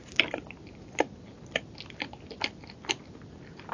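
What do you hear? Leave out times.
Close-miked eating sounds: a star-shaped chocolate-and-strawberry dessert being bitten and chewed, with frequent short, crisp clicks and mouth sounds at an irregular pace.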